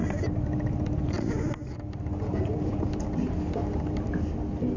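Close-up eating sounds: chewing and mouth clicks as roast chicken is torn by hand and eaten, with a few sharper knocks over a faint steady hum.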